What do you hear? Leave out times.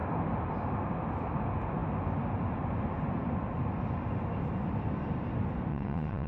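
Metro vehicle approaching through the tunnel toward the station.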